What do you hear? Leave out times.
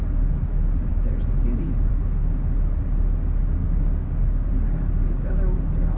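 Car engine idling with the vehicle at a standstill: a steady low hum heard from inside the cabin.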